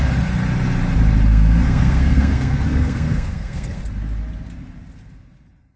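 Car engine running as the car pulls away, a low rumble that swells briefly, then fades out over the last two seconds.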